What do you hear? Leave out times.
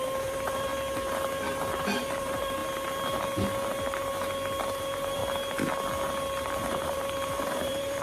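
Electric hand mixer whirring as its beaters whip egg whites in a plastic bowl while sugar is added, with light ticks of the beaters against the bowl.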